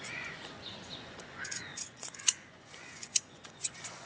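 Scissors snipping through hair, a few sharp snips in the second half, while a bird calls about three times in the background.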